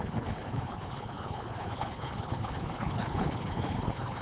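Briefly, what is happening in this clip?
A vehicle on the move: its engine runs steadily under wind rushing and buffeting irregularly on the microphone.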